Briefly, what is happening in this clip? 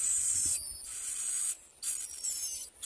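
Bar-winged prinia nestlings begging at the nest.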